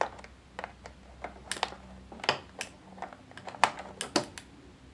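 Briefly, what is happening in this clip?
Small scissors snipping the rubber bands that hold a plastic toy figure in its clear plastic packaging tray, with the tray and figure clicking under the hands. Irregular sharp clicks and snips.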